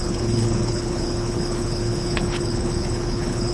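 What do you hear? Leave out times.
Crickets trilling steadily at a high pitch, over a steady low hum, with a couple of faint clicks.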